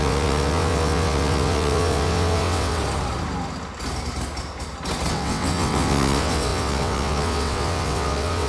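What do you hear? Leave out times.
1989 Wheel Horse 520-H's Onan twin-cylinder engine running just after a cold start.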